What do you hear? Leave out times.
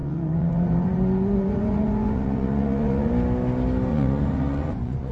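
Tuned Audi S1 with a 648 PS prototype 2.0 TSI four-cylinder turbo engine accelerating hard from 100 to 200 km/h, its note climbing steadily in pitch.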